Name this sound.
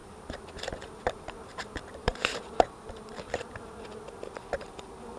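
honey bee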